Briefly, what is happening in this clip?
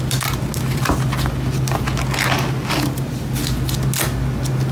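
Clear plastic binder sleeves crinkling and rustling in short irregular bursts as the pages of a ring binder are turned and handled, over a low steady hum.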